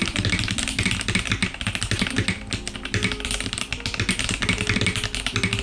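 Fast typing on an F97 Variable X mechanical keyboard with TTC Gold Pink linear switches: a dense, continuous patter of keystrokes.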